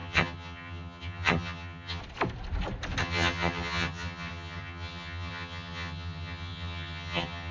Contact microphone recording of two flagpoles standing next to each other. Four microphones were attached to the cables that are holding the flags, that are highly transmissive of every tiny movement of the flag. Changing direction and strength of the wind results in a vast variety of micro movements, resulting in a jagged and ever-changing soundscape. Recorded using ZOOM H5.